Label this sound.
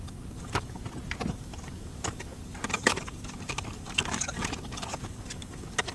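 parts handling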